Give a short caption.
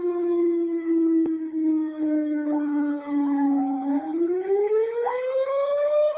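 A small terrier puppy howls along with an outdoor warning siren.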